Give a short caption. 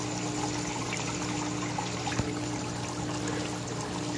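Small rock waterfall trickling and pouring steadily into a garden koi pond, over a steady low hum.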